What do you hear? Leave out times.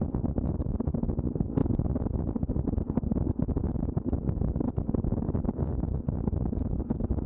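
Steady low rumble with many small knocks and rattles: the noise of moving fast along a cross-country trail.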